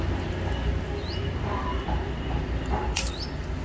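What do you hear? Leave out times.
Spider plant leaves and plantlets being handled, giving a few sharp clicks and crackles.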